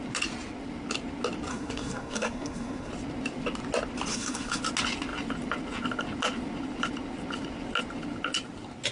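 Small screwdriver turning screws in the plastic housing of a siren horn: scattered sharp clicks and faint scraping, the loudest click about two-thirds of the way through.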